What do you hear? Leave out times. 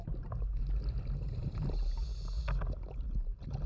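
Underwater scuba breathing.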